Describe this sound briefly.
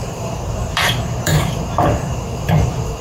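A fork clicking and scraping against a baking dish while sauerkraut and vegetables are stirred in it.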